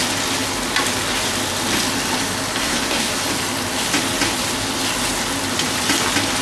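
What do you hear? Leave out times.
Beef and onion slices in ketchup sizzling in a nonstick frying pan, stirred and tossed with wooden chopsticks that click and scrape against the pan.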